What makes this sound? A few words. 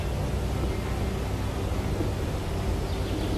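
birds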